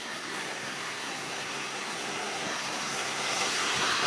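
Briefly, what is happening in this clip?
Model railway train running on the layout's track: a steady electric motor whir with wheels rattling over the rail joints.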